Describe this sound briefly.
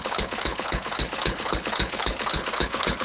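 Early-1940s Bradford 3 hp enclosed-crank horizontal petrol stationary engine running steadily at around 400 rpm under its throttle governor.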